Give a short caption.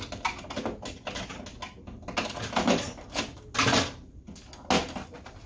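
Plastic side cover of an HP Color LaserJet M452 laser printer being worked off by hand, its retaining clips snapping loose.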